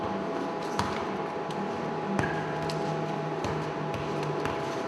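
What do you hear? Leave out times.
Football being kicked and juggled on a studio floor: a few short sharp knocks.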